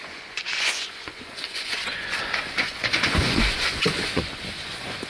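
Clicks, rustling and knocks from someone moving about inside a car's cabin with a handheld camera. A heavy thump comes about three and a half seconds in, with a sharp knock just after it.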